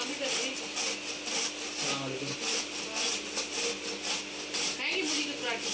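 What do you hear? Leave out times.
White radish (mooli) being grated by hand on a metal grater over a steel bowl.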